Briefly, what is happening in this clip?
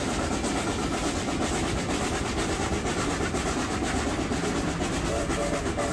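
Steam-hauled heritage train running, heard from an open carriage window: a steady rumble of wheels on the rails.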